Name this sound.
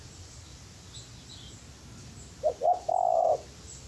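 dove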